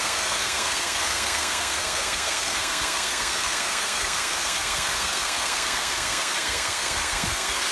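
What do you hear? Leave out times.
Waterfall pouring steadily: an even, unbroken rushing of falling water, with a few brief low bumps.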